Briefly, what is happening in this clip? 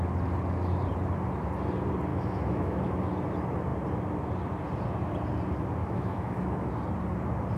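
Indistinct, low talk over a steady low rumble of outdoor background noise.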